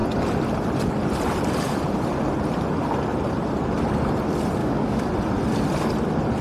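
Muddy water rushing steadily through a breach in an earth dam, with a few brief splashes.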